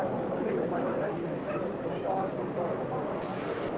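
Several people talking at once, with voices overlapping in steady background chatter.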